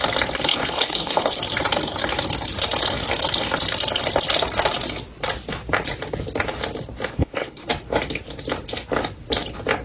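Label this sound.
dripping water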